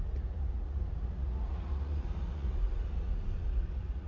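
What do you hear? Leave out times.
Low rumble of a vehicle's engine and cabin as it drives through floodwater.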